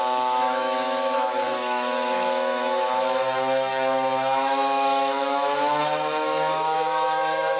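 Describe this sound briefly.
Hand-cranked siren wailing, several held tones sounding at once.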